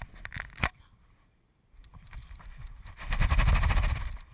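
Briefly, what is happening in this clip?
Close-up handling noise on the camera.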